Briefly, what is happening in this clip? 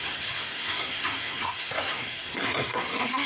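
Milk poured into hot roasted gram flour and ghee in a metal pan sizzles.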